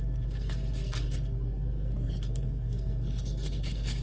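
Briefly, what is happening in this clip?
A kitchen knife chopping an onion on a plastic cutting board.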